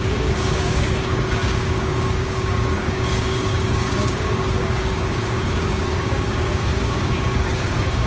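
Steady machinery hum and noise on a factory floor, with a constant tone running through it and a few faint clicks.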